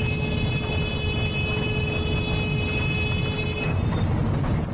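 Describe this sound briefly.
Ride-on toy train running with a steady rumble.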